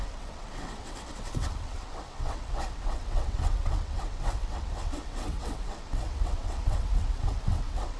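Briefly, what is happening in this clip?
Small paintbrush stroking and dabbing paint onto textured canvas.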